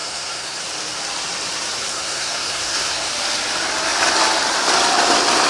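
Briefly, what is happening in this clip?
Off-road SUV driving toward the microphone over a wet, puddled dirt track.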